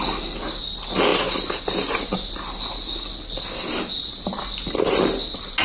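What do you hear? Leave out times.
Noodle soup being eaten.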